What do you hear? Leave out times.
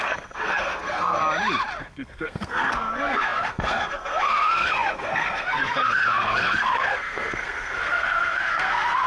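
Electric RC rock crawlers (an Axial Wraith and a Losi Twin Hammers) climbing over rocks. The motors and gears whine, rising and falling in pitch with the throttle, and there are scattered knocks and scrapes of tyres and chassis against the rock.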